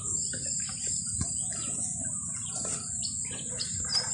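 Outdoor rural ambience: a steady high insect trill, likely crickets, with a few short bird chirps near the end. Faint scattered knocks and rustles come from plastic eel-trap tubes and a mesh bag being handled.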